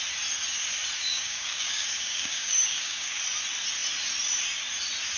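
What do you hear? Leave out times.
A large flock of European starlings calling all at once: many short, high notes overlap into a steady, dense chatter with no pauses.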